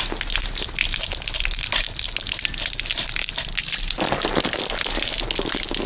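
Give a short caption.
Dachshund puppy lapping and licking at a thin stream of tap water: a fast, irregular run of faint wet clicks.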